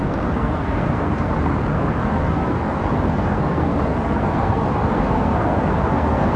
Soundscapes > Urban
AMBUrbn-XY Zoom H4e City center in the evening SoAM Sound of Solid and Gaseous Pt 1 Calmly evening
street, street-noise, traffic